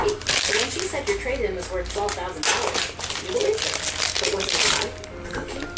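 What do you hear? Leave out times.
Plastic packaging crinkling and crackling.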